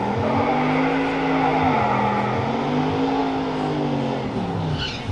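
Drag racing car engine at the starting line revving up and holding high revs, dipping briefly and revving up again, then dropping away near the end.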